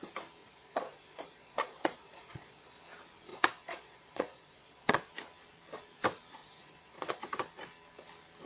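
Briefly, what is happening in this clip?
Scissors snipping into a toy's plastic blister pack, with the plastic clicking and crackling as it is cut and handled.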